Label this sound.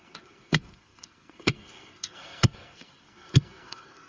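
tamping bar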